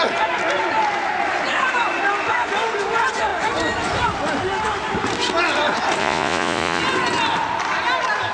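Several voices shouting and calling out at once around a boxing ring, with scattered thuds and slaps of punches and boxers' feet on the canvas.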